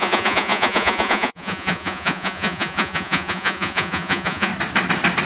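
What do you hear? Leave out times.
Vintage farm engines working under plowing load, with a rapid, even beat of exhaust pulses.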